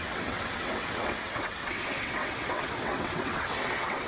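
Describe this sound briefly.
Craftsman pressure washer's high-pressure water jet spraying and hissing onto a car's engine bay.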